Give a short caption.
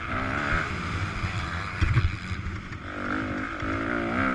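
Motocross bike engine heard from onboard at race speed, revving up and down again and again as the rider works the throttle and shifts gears, with occasional knocks from the bike over the track's bumps.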